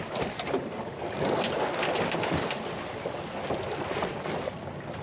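Wind buffeting the microphone over the wash of open water around a boat, with scattered small clicks and knocks.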